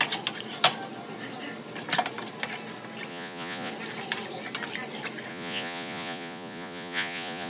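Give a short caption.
Wooden spoon stirring sweet rice flour and water in a small aluminium pot as it thickens into porridge.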